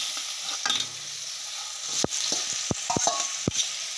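Sliced onions sizzling as they fry in hot oil and spices in a kadai. Several sharp metal clinks against the pan come in the second half as the onions are handled and stirred.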